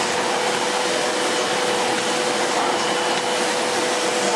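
Sebo Airbelt C3 cylinder vacuum cleaner running steadily while its floor nozzle is pushed back and forth over carpet, with a steady humming tone that stops near the end.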